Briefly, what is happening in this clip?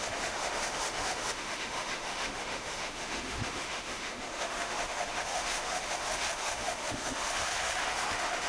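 A drawing tool scratching rapidly back and forth across textured canvas.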